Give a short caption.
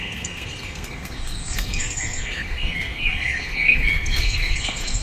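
Many birds chirping and calling, dense and without pause.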